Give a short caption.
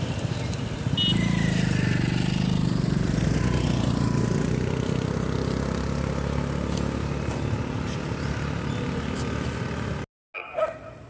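Street ambience with traffic noise and voices in the background, broken by two brief cuts to silence.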